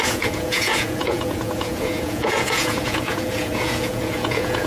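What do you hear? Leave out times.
Hand-handling noises: scattered light clicks and taps as printed photos and small clips are handled and fastened onto a twine line.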